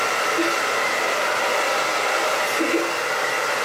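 Handheld hair dryer running steadily: an even airy rush with a faint motor whine. It is blowing on lace glue spread over a wig cap at the hairline to dry it.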